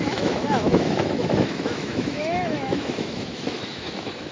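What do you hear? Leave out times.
Snow tubes sliding fast down a snow slope: a loud, steady rush of the tubes running over the snow, mixed with wind on the microphone.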